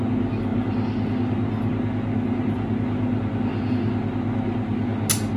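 A steady low hum, with a single sharp click about five seconds in.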